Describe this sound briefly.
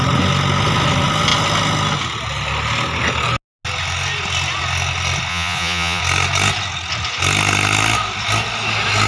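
Mahindra 575 DI tractor's four-cylinder diesel engine running steadily under load, pulling a fully loaded trolley.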